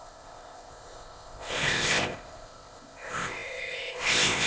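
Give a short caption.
Small servo motors of a wooden heliodon model, driving the light carriage along its toothed wooden arch.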